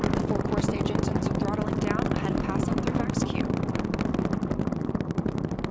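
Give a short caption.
Space Launch System rocket in ascent, its four RS-25 core-stage engines and two solid rocket boosters firing.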